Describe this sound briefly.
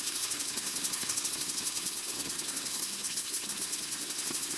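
Small homemade steam engine running fast on live steam: a rapid, even beat from the cylinder over a steady hiss of escaping steam. The piston has been sanded a little too small, so steam blows past it.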